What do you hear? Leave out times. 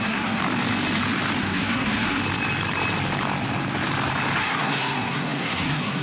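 Mil Mi-2 helicopter hovering close by: the steady beat of its main rotor under the high whine of its twin GTD-350 turboshaft engines, holding an even level.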